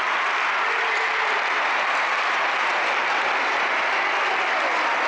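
Steady applause from spectators in a sports hall, with a few faint voices under the clapping.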